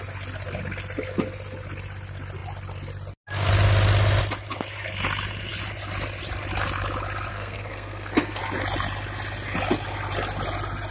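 Fiat 480 tractor's three-cylinder diesel engine running steadily under load while pulling a tine cultivator through dry soil, with a steady rushing noise over it. The sound breaks off for an instant about three seconds in and comes back louder.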